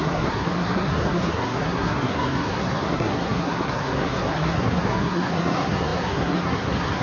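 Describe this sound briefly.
River water rushing and churning through a channel of boulders, a steady rush.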